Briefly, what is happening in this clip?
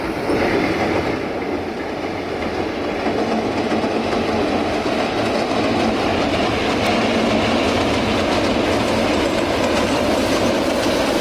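Passenger train hauled by an LDE2100 diesel-electric locomotive rolling past, its coaches' wheels clattering over the rail joints.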